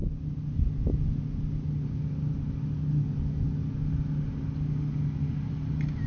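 New Holland CX8070 combine harvester running steadily while cutting winter barley, a constant engine drone with a low hum. Wind buffets the microphone near the end.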